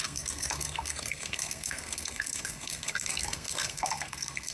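An egg mixture being beaten with a fork in a ceramic bowl: quick, irregular clicks and taps of the fork against the bowl as the liquid is stirred round.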